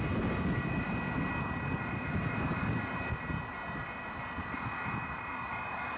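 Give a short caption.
Railroad grade-crossing bell ringing steadily while the crossing lights flash, over a heavy low rumble and buffeting from the freight train that has just passed and is pulling away.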